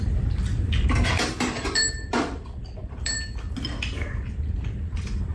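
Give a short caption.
Metal spoons and chopsticks clinking against ceramic bowls during a meal: a steady run of small clicks, a few of them ringing briefly.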